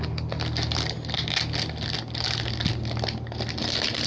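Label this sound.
plastic packaging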